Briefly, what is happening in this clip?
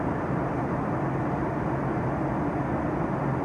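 Steady drone of an airliner in flight heard from inside the passenger cabin: even engine and airflow noise with a low hum underneath, unchanging throughout.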